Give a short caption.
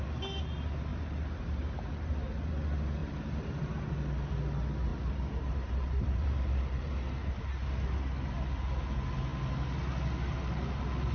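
Farm tractor's diesel engine running as the tractor drives past, growing louder as it comes close.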